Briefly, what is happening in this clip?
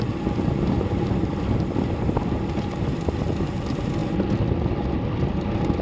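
Steady wind rush over a bike-mounted action camera's microphone, mixed with tyre noise on asphalt, as a road bike rolls at about 20–25 mph.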